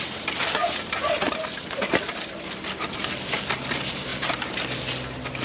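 Digging with a long steel digging bar and a spade in dry, leaf-strewn soil: irregular crunching, scraping and knocking as the tools break up the ground.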